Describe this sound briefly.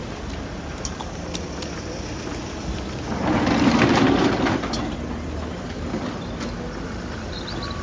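Open-air background noise with a steady low rumble.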